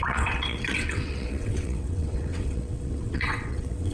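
Soft wet swishes and dabs of a paintbrush working in water and wet gouache: a few short strokes near the start, one about a second in and one near the end, over a faint steady hum.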